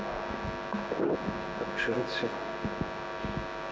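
Steady electrical mains hum from the microphone and sound system, with a sharp click about a second in and a few short faint sounds after it.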